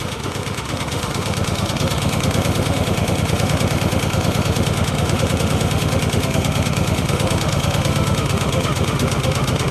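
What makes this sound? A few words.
lawnmower engine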